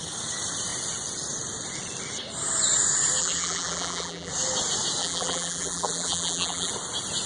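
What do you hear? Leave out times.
Juvenile bullsnake hissing in its defensive threat display against would-be predators.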